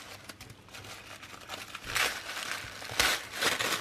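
Tissue-paper wrapping rustling and crinkling as hands unfold it, with louder crinkles about two seconds in and again a second later.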